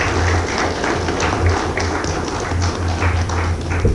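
Audience applauding: many quick, irregular hand claps, fairly faint.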